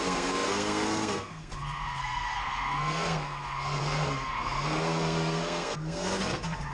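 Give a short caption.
Drifting Hyundai Genesis Coupe heard from inside the cabin: the engine revs up and down again and again while the tyres squeal in long stretches.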